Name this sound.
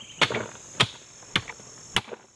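mattock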